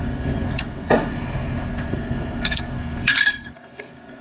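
Hand tools clinking on a rocker arm's adjusting screw and jam nut as the nut is tightened down: a few light, sharp metallic clinks, the loudest about three seconds in, over a low steady hum that drops away right after it.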